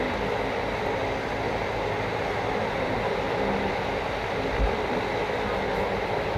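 Steady rushing hiss of a pot of thick gravy cooking on a gas stove while a steel spoon stirs it, with a soft knock about five seconds in.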